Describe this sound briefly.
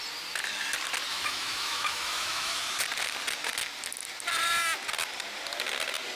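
Outdoor ambient sound played back fast, a steady hiss broken by many sharp clicks and short chirping glides in pitch.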